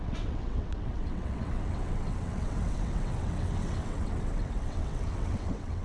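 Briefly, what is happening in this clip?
Steady road and engine noise of a moving intercity coach.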